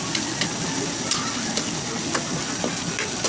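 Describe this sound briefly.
A metal ladle stirring rice noodles in an aluminium wok, tapping and scraping the pan in a few sharp irregular clicks.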